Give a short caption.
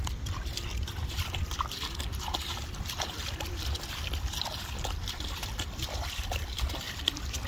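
A dog wading in shallow seawater, splashing and sloshing the water at its mouth and legs in quick irregular splashes, over a steady low rumble.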